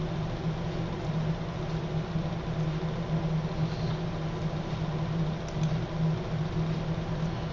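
Steady low hum with an even hiss of background noise, with a couple of faint clicks about five and a half seconds in.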